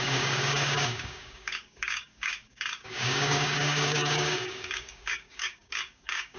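Electric kitchen blender pulsed in three bursts, its motor spinning up, running for about a second and a half and winding down each time, with short knocks between the bursts.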